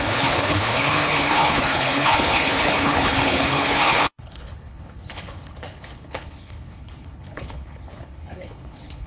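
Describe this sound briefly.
Chainsaw cutting a palm tree, its engine revving up and down over and over as it bites and eases off.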